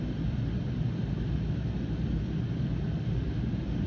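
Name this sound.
airplane cabin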